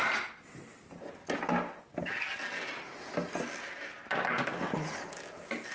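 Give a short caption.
Hands brushing crumbly debris across a tabletop and shifting small plastic and metal parts of a sewing-machine foot-pedal controller: irregular rubbing and scraping with a few light clicks.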